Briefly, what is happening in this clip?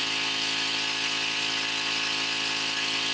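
Pressure washer running steadily at one unchanging pitch, with the hiss of its high-pressure water spray on paving stones.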